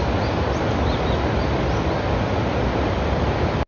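Steady rushing of a flowing river, with a few faint, high bird chirps in the first two seconds. The sound cuts off abruptly just before the end.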